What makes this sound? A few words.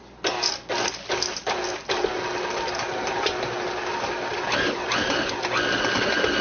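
stand mixer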